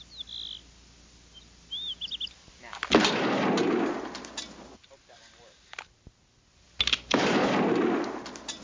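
Two gunshots about four seconds apart, each a sharp crack followed by a long, fading noisy tail. Birds chirp faintly before the first shot.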